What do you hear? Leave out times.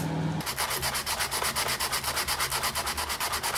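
An aerosol spray-paint can hissing in a series of short bursts over a steady low hum.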